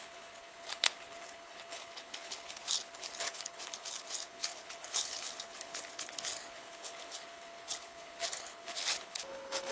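Small crunchy candy-kit topping pieces shaken from a paper packet, landing on miniature doughnuts and a ceramic plate as a scatter of light ticks and clicks, with one sharper tap about half a second in.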